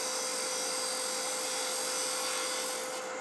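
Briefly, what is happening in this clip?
Wood lathe running with a steady hum while a 3/8-inch spindle gouge cuts a cove in the spinning workpiece.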